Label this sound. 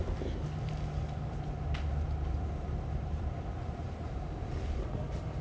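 rumble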